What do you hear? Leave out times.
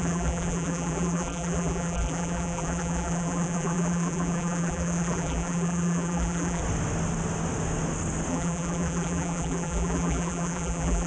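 Single-engine three-blade propeller airplane in level flight, heard from a camera on the outside of the airframe: a steady engine and propeller drone under loud, even wind rush over the microphone.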